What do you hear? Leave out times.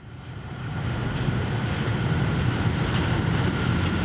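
SNCF BB 26000 electric locomotive approaching and passing close with a long freight train of cereal hopper wagons.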